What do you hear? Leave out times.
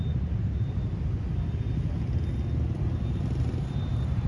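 Steady street traffic noise: a continuous hum of passing vehicles on a busy city road.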